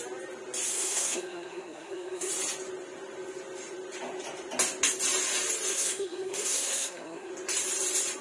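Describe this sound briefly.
Electric arc welding on a steel frame: the arc crackles and hisses in short bursts that keep stopping and restarting, with a steady low hum underneath.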